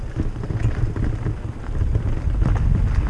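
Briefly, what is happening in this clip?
Wind buffeting the camera microphone of a moving mountain bike, a steady low rumble, with scattered rattles and knocks from the bike over the rough dirt trail.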